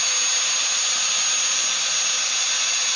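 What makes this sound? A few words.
paint sprayer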